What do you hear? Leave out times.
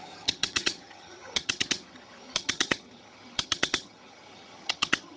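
Hand chisel cutting and prising chips out of a teak block, heard as clusters of quick sharp clicks and cracks of splitting wood fibre.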